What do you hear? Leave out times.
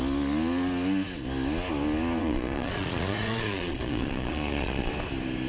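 Dirt bike engine heard close up while it is ridden hard around a motocross track.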